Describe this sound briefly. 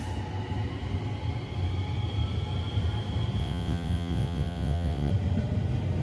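285 series sleeper electric train pulling out of the station: wheels rumbling and motors whining, rising in pitch and growing louder as it gathers speed.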